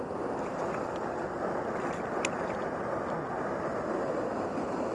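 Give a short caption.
Steady rush of flowing river water, an even noise that does not change.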